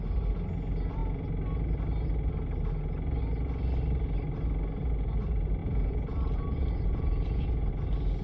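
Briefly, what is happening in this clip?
Steady low rumble of a car idling, heard from inside the cabin.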